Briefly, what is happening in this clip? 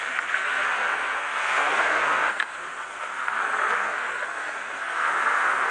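Surf breaking on the shore: a steady rushing wash that swells and falls several times.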